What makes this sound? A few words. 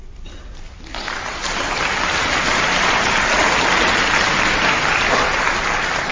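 applause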